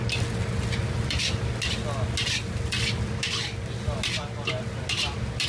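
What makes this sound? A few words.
wok stir-fry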